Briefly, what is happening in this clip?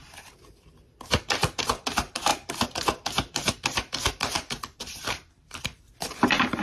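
A deck of tarot cards being shuffled by hand.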